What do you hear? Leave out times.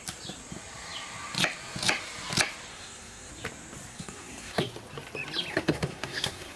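Kitchen knife chopping onion on a wooden cutting board: irregular sharp knocks of the blade hitting the board.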